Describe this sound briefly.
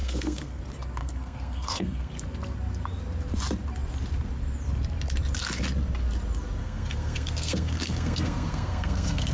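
Knife blade knocking and scraping on a wooden chopping block as a tilapia is cut up, in many sharp chops and clicks.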